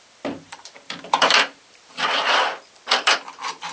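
Hands handling the plastic front head of a small magnetic-drive pump and setting loose metal screws down on a table: a run of clicks, taps and light rattles, with a short scrape a little after two seconds.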